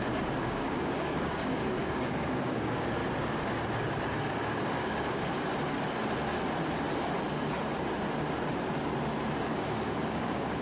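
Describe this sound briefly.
V/Line VLocity diesel multiple unit rolling slowly past at close range, its underfloor diesel engines running and its wheels rumbling steadily on the rails.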